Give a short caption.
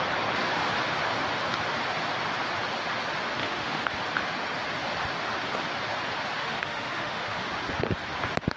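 Heavy rain pouring down in a steady, dense hiss that slowly eases a little in loudness.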